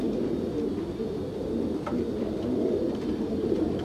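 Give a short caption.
Several fancy pigeons cooing continuously, with a few brief bursts of rapid clatter.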